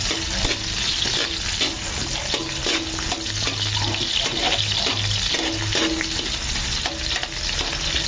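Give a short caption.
Garlic and red onion sizzling in hot oil in a metal wok, with a metal spatula scraping and clicking against the pan as they are stirred.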